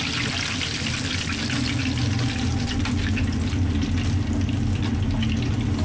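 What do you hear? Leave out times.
Skewered chicken wings deep-frying in a large pot of very hot oil: a steady crackling sizzle over a low, even hum.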